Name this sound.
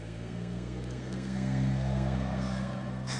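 vehicle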